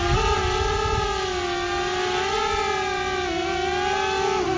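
Small quadcopter drone's propellers buzzing in a steady hum that wavers a little in pitch, dipping and then rising near the end.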